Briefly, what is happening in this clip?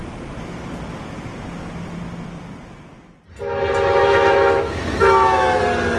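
Steady rumble of a station platform with trains idling.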